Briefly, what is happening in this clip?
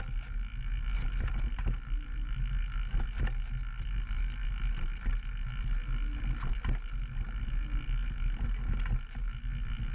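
Downhill mountain bike descending a rough trail, heard from cameras mounted on the rider or bike.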